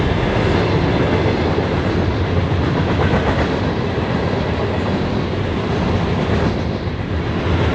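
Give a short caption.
Freight cars of a long train rolling past close by: a steady rumble of steel wheels on rail with irregular clickety-clack over the joints.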